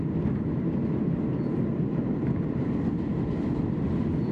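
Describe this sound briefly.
NYC Subway N train running along the elevated Astoria Line, heard from inside the car: a loud, steady rumble of wheels on rail with a few scattered clicks.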